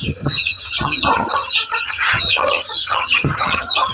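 Chickens clucking with short, repeated calls, and a few dull knocks.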